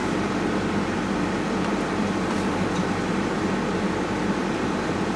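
Steady background hum and hiss: room tone, with no distinct events.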